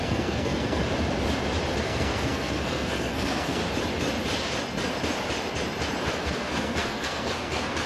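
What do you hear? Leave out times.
Freight wagons rolling past at speed: a steady rumble of steel wheels on the rails with a rhythmic clickety-clack.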